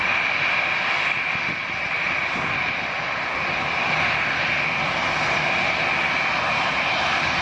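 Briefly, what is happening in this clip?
Boeing 737-800's CFM56-7B turbofan engines at takeoff thrust as the airliner climbs away: a steady, loud jet noise with a strong, constant high tone running through it.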